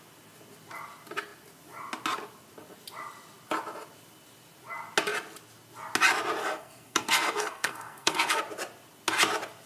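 Knife blade scraping across a plastic plate, pushing cut cherries off into a glass blender jar. The scrapes come in irregular strokes, sparse at first, then more frequent and louder from about halfway in.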